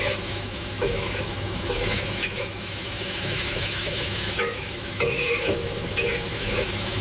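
Noodles, chicken and vegetables sizzling steadily in a wok while a metal spatula stirs and tosses them, scraping and clinking against the pan at irregular moments.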